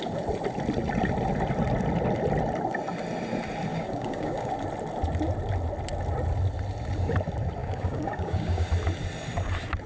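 Scuba diver's breathing heard underwater through a camera housing: a muffled rush of regulator air and the low rumble of exhaled bubbles, which burble in a pulsing run from about halfway through.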